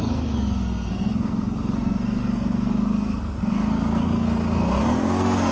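ATV engine running as the quad is ridden, its note easing off briefly near the start and again about three and a half seconds in, then rising and falling near the end.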